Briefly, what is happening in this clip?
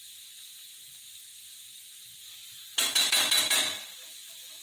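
Onions and red chilli powder sizzling in oil in a nonstick frying pan, with a spoon stirring and scraping across the pan in quick strokes.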